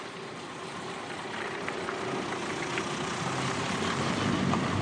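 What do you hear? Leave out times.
Old cars driving past on a street.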